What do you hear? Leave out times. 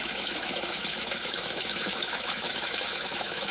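Garden pond fountain bubbling up and a stream of water pouring from a barrel filter's outlet pipe into the pond: steady splashing and trickling.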